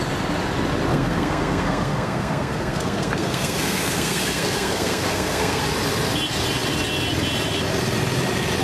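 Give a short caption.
Steady roadside traffic noise, vehicles running past in a continuous wash.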